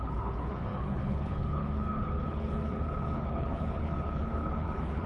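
Diesel railcar pulling away from a station: a steady low engine drone, with a whine that rises in pitch over the first second or so and then holds.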